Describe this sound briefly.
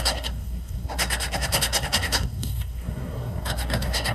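Scratch-off lottery ticket being scratched with a pen-like scratcher tool.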